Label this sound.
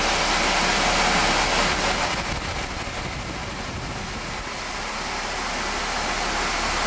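fire engine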